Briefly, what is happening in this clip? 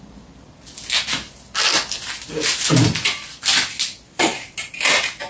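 Brick masonry work: a trowel scraping clay mortar along the brick joints and tapping the bricks, with knocks from a metal straightedge laid across the course. A string of irregular scrapes and sharp knocks.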